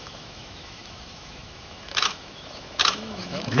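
Two short, sharp clicks a little under a second apart over faint background hiss, followed by a man's voice starting near the end.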